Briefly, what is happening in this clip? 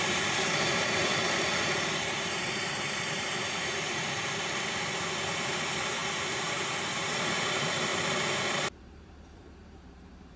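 Handheld gas blowtorch burning with a loud, steady hiss as its flame heats a steering linkage joint.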